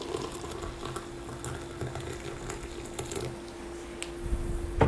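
Hot water poured from a kettle into a glass mug of loose dried tea leaves: a steady pour filling the glass. There is a single sharp knock near the end.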